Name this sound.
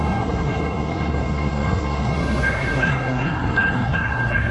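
crossing bell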